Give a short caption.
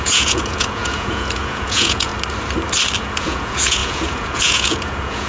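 Fire steel (ferro rod) scraped hard with a blade again and again, showering sparks onto fine wood shavings to light them.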